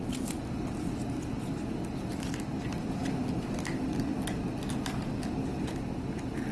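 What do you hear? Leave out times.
Small plastic toy parts, a folded paper leaflet and a pink plastic capsule being handled in cloth gloves: scattered light clicks and rustles, over a steady low hum.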